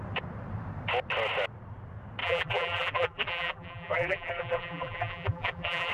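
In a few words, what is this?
jet airliner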